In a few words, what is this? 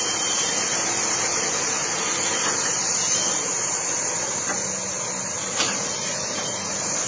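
excavator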